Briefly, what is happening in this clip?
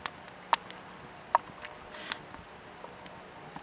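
Water boiling hard in a stainless steel cup over a wood fire, a dense bubbling crackle.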